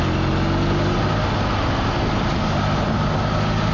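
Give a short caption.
BMW motorcycle engine running under way in city traffic, a low steady hum whose pitch shifts a few times as the throttle and gears change, over a constant rush of wind and road noise.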